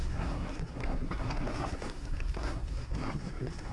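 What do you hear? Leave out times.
YT Capra enduro mountain bike riding fast down a rocky dirt trail: tyres rumbling over stones and roots, with a continuous irregular clatter of the bike rattling over the bumps.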